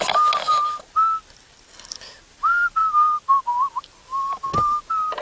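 A man whistling a tune: a string of short, clear notes with small slides between them. There are a few sharp clicks near the start.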